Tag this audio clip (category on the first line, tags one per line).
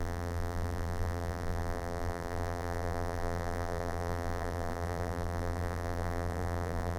Soundscapes > Nature
nature
soundscape
phenological-recording
field-recording
meadow